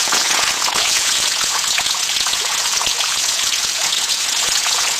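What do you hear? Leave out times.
Steady rain falling on the ground: a dense, even hiss of drops with many small separate taps.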